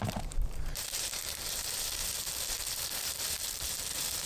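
Venison burger patties sizzling in a cast-iron skillet: a steady frying hiss that comes in suddenly about a second in. Before it, a couple of knocks from handling.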